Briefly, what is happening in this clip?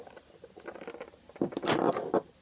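Felt-tip markers being handled.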